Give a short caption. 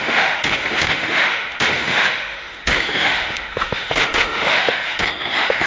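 Rapid pistol fire from a race pistol with a red-dot sight.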